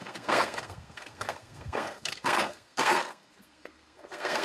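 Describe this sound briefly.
A cat digging in a plastic litter box of white pellet litter to cover its poop.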